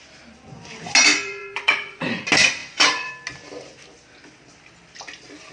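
Stainless steel kitchenware clinking as a spice box and spoon are handled and set down: four sharp metallic strikes, each ringing briefly, between about a half and three seconds in. Faint rustling follows as rice and dal are mixed by hand in the pressure cooker.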